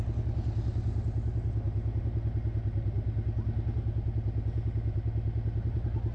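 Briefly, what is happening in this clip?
Honda CB500's parallel-twin engine idling steadily with an even, rapid pulse while the motorcycle waits at a red light.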